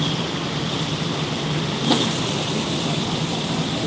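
Steady ambient noise with a low hum and a hiss, and one brief knock about two seconds in.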